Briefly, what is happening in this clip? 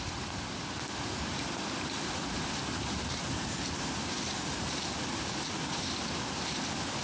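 Steady rush of muddy floodwater flowing across a lane, growing a little louder.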